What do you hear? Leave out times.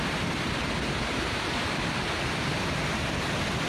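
Steady rushing roar of a waterfall, even and unbroken.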